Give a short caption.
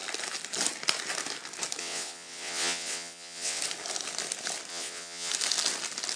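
A thin clear plastic bag crinkled by hand, together with glossy paper sales flyers rustling: a continuous crackling full of sharp little clicks.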